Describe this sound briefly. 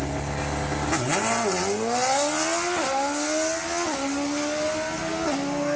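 Drag-racing motorcycle engine held at a steady rev.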